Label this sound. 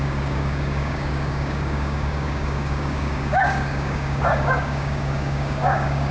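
motorcycle engine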